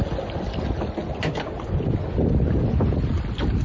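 Small powerboat running through choppy water: wind buffeting the microphone and water rushing and slapping against the hull. A single sharp knock about one and a half seconds in is the loudest sound.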